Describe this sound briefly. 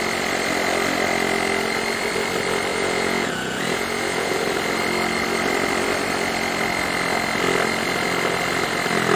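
Bull BL 523 cordless reciprocating saw running continuously, its blade cutting through a fresh rubber tree branch, with a steady motor whine.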